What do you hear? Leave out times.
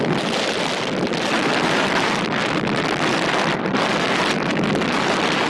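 Loud, steady wind buffeting the microphone at the open window of a moving 4x4, with the vehicle's running noise underneath.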